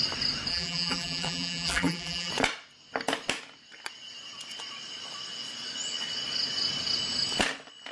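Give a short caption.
Insects chirping steadily in the background, high-pitched with repeating pulsed trills. A few sharp clicks come from the metal multi-tool being handled.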